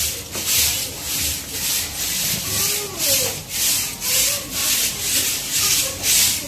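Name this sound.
broom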